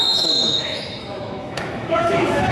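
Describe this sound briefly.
Basketball dribbling and bouncing on a hardwood gym floor during play, with indistinct shouting from players and spectators, all echoing in a large gym.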